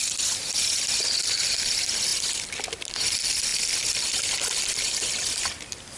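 A small hooked bluegill splashing at the water's surface as it is reeled to the boat. The splashing runs for about six seconds and stops as the fish is lifted.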